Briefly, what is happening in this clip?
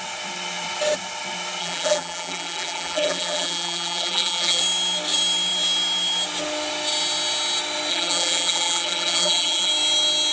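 CNC router spindle cutting into a pine board.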